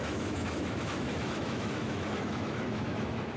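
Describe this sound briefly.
Loaded freight train of covered steel coil cars rolling past.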